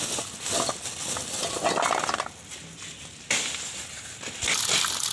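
Ceylon olives (veralu) tumbling out of a plastic bag into a metal basin: hard, round fruit clattering and knocking against the metal and each other. There is a busy run of clatter, a short lull, then more, and a few sharp knocks near the end.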